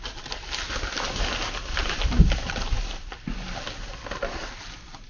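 Crinkling and rustling of a white packaging wrapper handled and unwrapped by hand, with many small crackles, dying down near the end.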